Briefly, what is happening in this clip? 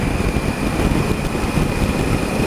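Honda Africa Twin CRF1000L's parallel-twin engine running under way, mixed with heavy wind buffeting on the camera microphone.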